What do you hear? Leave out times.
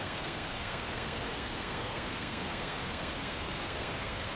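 Steady, loud hiss of white-noise static, strongest in the high end, with no rhythm or change.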